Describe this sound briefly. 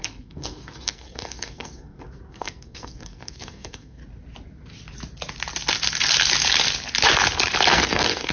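Scattered light clicks of trading cards being handled.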